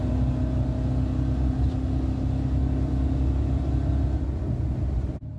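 383 small-block Chevy V8 of a Chevy dually pickup, heard from inside the cab, pulling at a steady, held pitch under loud road and wind noise. About five seconds in, the sound cuts suddenly to a quieter, duller engine drone.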